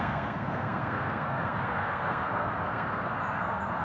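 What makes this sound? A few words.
vehicle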